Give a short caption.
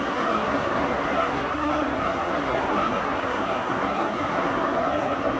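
A High Speed Train's Class 43 power car draws in and passes, its MTU diesel engine running.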